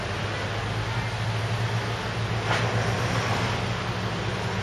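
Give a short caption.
Street traffic: motor vehicle engines running and passing, a low hum that swells and fades over a steady wash of road noise.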